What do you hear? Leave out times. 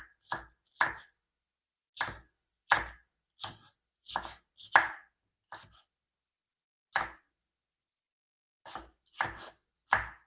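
Chef's knife chopping green bell pepper on a wooden cutting board.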